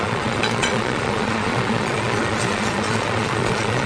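Low, steady kitchen background hum with a few faint, light clicks scattered through, as a utensil is worked in a pan of sauce on the stove.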